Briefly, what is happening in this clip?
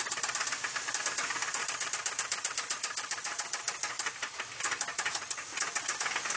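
A 2003 Chevy Malibu's 3.1-litre 3100 V6 is running with a loud, rapid, regular knocking from inside the engine, which the owner calls a horrible, pretty bad noise.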